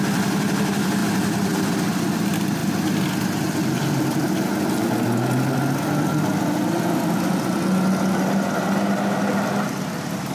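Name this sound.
truck engine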